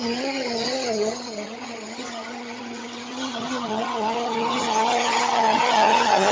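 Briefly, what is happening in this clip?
Diesel engine of a 1995 Dodge Ram pulling truck at full power, dragging a pulling sled.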